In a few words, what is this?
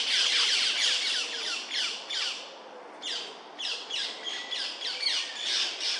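bird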